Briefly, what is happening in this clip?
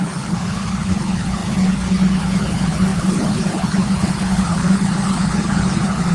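Highway traffic: heavy lorries driving past, a steady engine drone with road noise.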